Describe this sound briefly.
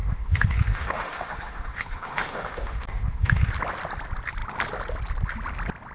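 Footsteps wading through the shallow water and mud of a flooded rice paddy.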